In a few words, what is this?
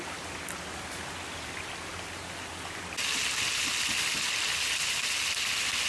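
hiss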